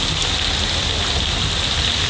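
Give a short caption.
Tofu cubes frying in hot oil in a wok, a steady sizzle with a few sharp pops and crackles.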